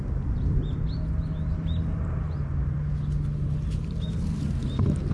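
Small birds chirping, short repeated chirps over a steady low hum and rumble. Two sharp thumps close together near the end.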